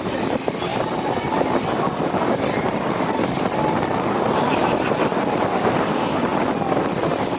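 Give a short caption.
Motorboat under way: steady engine and hull noise with wind buffeting the microphone.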